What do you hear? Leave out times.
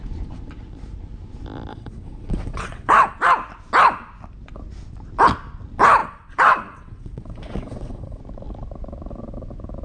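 Dog barking in play.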